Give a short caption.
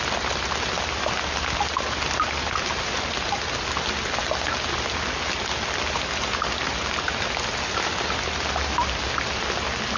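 Kinetic sand squeezed and crumbled by hand: a steady soft hiss with many small crackles and pops throughout.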